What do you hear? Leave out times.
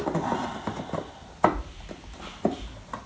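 Light, irregular knocks and brief scrapes of two crown molding test pieces being pressed and shifted against a wall and against each other to check the fit of the joint.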